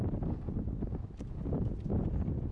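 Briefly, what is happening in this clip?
Wind buffeting the microphone outdoors, a loud low rumble that swells and eases.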